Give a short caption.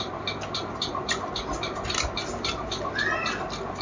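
Close-up mouth sounds of someone eating.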